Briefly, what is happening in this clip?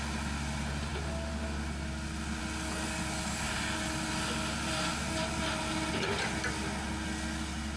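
Crawler excavator's diesel engine running steadily as it digs.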